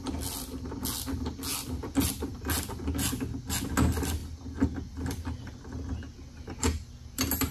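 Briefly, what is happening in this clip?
Hand-tool work on metal clamp hardware: scattered clicks, taps and clinks.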